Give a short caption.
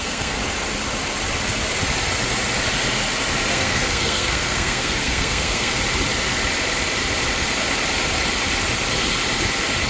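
2011 Suzuki SX4's 2.0-litre four-cylinder engine idling steadily with the AC compressor engaged, the compressor now running because the failed evaporator temperature sensor has been bypassed with a fixed resistance.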